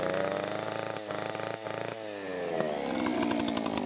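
Gas chainsaw engine running at high revs, its pitch dropping and wavering about two seconds in as the revs fall.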